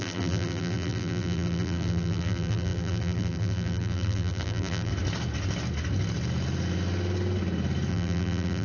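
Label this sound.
truck engine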